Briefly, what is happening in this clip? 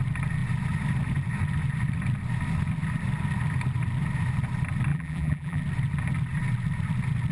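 Škoda-built ČSD class 475.1 steam locomotive running at about 100 km/h, heard from right beside its driving wheels: a loud, even rumble and rush of wheels and running gear on the track.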